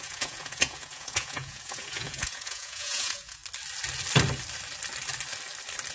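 Egg frying in oil in a nonstick pan: a steady sizzle with crackling pops, growing louder for a moment about three seconds in. A silicone spatula scrapes against the pan just after four seconds, while the egg is pushed into shape.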